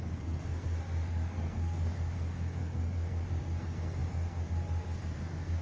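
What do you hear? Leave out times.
Steady low drone of a ship's engines, heard aboard at sea, with a fast even flutter.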